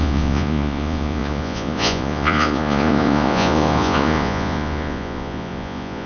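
A few sharp metallic clicks and knocks, one with a short ring, from hand tools and parts on a Ford Pinto engine as the crankshaft is turned round towards top dead centre, over a steady low hum that fades about two-thirds through.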